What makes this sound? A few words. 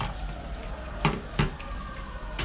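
cardboard box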